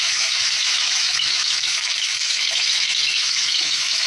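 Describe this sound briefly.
Stuffed bitter gourds sizzling as they fry in hot oil in an aluminium kadai.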